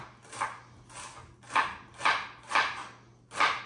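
Chef's knife chopping celery on a plastic cutting board, an even rough chop of about two strokes a second.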